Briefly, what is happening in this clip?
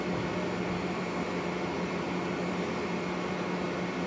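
Steady machine-like hum over a bed of hiss, as from room air conditioning or a fan.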